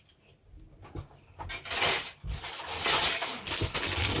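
Thin clear plastic bag crinkling and rustling as it is handled, starting about two seconds in after a near-quiet moment with a single click.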